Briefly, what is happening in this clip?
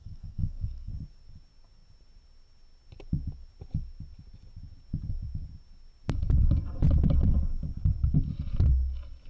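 Muffled underwater thumps and rumbling, picked up through an action camera's housing under the ice, as a hooked northern pike thrashes on the line.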